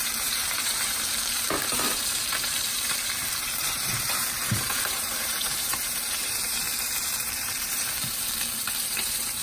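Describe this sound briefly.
Swai fillets frying in oil in a cast-iron skillet: a steady sizzle with scattered clicks of a fork and spatula against the pan.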